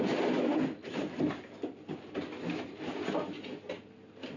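A cardboard box being lifted and tipped, with its contents sliding and scraping inside it. A burst of rustling and scraping comes in the first second, then a sharp knock and a few lighter knocks as things shift in the box.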